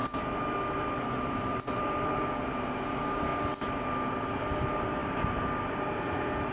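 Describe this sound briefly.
Ladder truck running steadily to power its aerial ladder as the ladder is raised: a constant mechanical hum with a steady high whine over it and a few faint clicks.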